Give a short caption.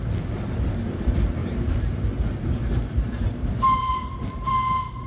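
The air whistle of an R1/9 subway train sounds in repeated long single-pitched blasts.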